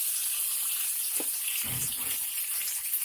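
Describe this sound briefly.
Oil sizzling steadily under cubed potatoes frying on a cast-iron dosa griddle. A few soft knocks.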